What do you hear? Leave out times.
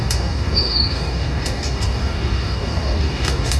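Gray squirrel gnawing at a nut shell.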